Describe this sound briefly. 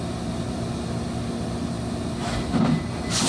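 Brother five-axis CNC machining centre running, with coolant spraying in a steady hiss over a machine hum.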